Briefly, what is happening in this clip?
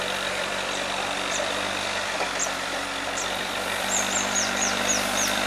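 Canadian-built Sri Lanka Railways M4 class diesel-electric locomotive running slowly toward the listener.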